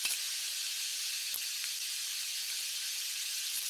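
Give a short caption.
Steady high hiss of recording noise, with a few short clicks and taps of plastic Lego pieces being handled.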